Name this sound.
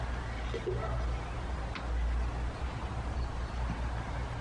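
outdoor ambience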